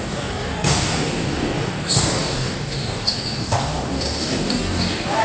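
A volleyball thudding against the floor or players' hands: four sharp, echoing thuds about a second and a half apart. High, short sneaker squeaks on the court floor come between the second and fourth thud.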